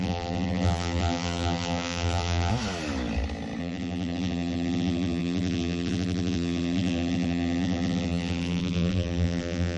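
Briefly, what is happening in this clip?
Stihl MS462 two-stroke chainsaw running and cutting white pine.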